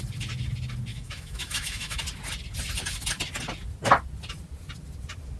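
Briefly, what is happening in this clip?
A few short spritzes from a hand trigger spray bottle of isopropyl alcohol and a cloth wiping over the fork stanchions, with faint rustling and scattered small clicks in between. It is quiet throughout.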